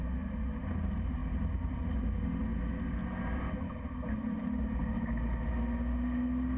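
MGB GT's engine running hard, heard from inside the cabin at speed. Its note dips briefly a little past halfway, then climbs steadily as the car accelerates.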